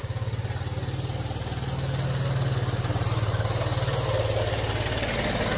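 Quad bike (ATV) engine running close by as it comes along the lane, with a fast low pulsing that grows louder about one and a half seconds in and eases slightly near the end.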